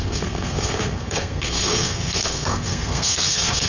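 A sheet of paper rustling and crinkling as it is folded and creased by hand, with small taps and scrapes; two louder rustles come about two seconds in and again just after three seconds.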